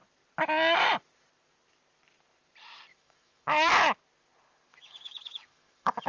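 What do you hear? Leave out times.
Eurasian eagle owls calling at the nest.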